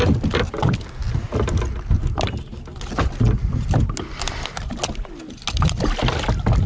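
A musky being unhooked in a landing net at the boat's side: scattered clicks and knocks of pliers, lure and hooks, with water sloshing in the net.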